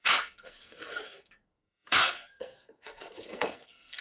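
Two sharp metal clanks about two seconds apart, then lighter clattering and knocking: the steel parts of a motorcycle jack being handled and set down as they come out of the box.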